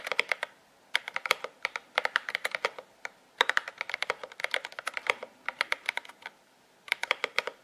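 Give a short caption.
Akko ACR Pro Alice Plus mechanical keyboard with an aluminium plate being typed on: quick runs of keystroke clicks with brief pauses between them.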